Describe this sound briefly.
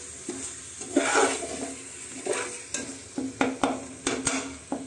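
A metal spoon stirring and scraping biryani masala frying in an aluminium pressure cooker, with a steady sizzle under repeated scrapes against the pot.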